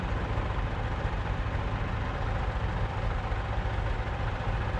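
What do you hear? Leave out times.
Engine of a Frontier OS27 portable bandsaw mill running steadily at idle.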